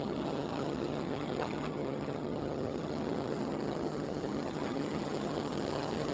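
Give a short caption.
Ocean surf breaking and washing up the beach: a steady, even rush of water with no distinct events.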